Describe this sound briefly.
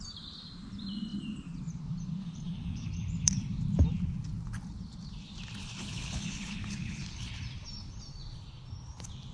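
Several small songbirds singing, with short varied phrases overlapping throughout. Under them are soft footsteps and rustling on the forest floor.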